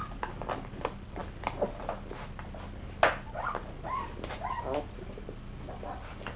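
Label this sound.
puppy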